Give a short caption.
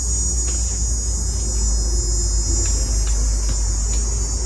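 A steady, high-pitched chorus of insects over a low rumble.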